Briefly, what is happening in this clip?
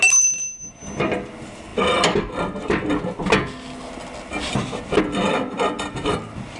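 Metal pin and brace of a snow blade's mounting hitch knocking, clicking and scraping as a pin is worked into place by hand.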